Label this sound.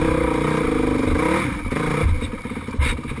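dirt bike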